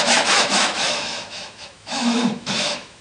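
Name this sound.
pull saw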